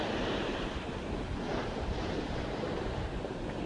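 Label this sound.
ocean waves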